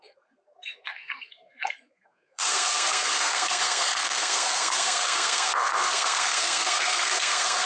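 A few light chopstick taps on ribs and vegetables in a clay pot, then, about two and a half seconds in, the broth in the clay pot boiling hard: a steady bubbling hiss. Briefly louder about six seconds in, as the spices are tipped in.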